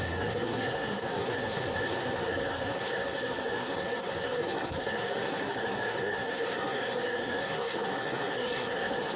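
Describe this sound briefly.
Hammer blows on a dented motorcycle wheel rim being straightened by hand.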